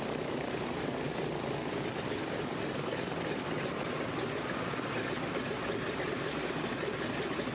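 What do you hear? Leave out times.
The TBM-3E Avenger's Wright R-2600 Cyclone twin-row radial engine idles on the ground with its propeller turning.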